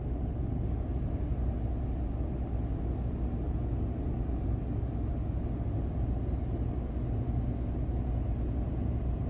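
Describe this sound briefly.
Steady low machinery drone with a few constant low hums, running unchanged throughout.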